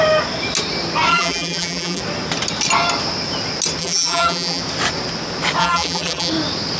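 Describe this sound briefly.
Scattered sharp clicks and clinks of hand tools on metal motorbike parts during reassembly, with chickens clucking in short calls between them.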